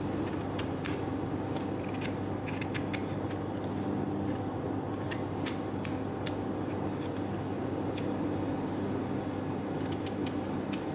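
Kitchen knife paring the green skin off a strip of watermelon rind, the blade making scattered sharp clicks and snicks as it cuts, over a steady low hum.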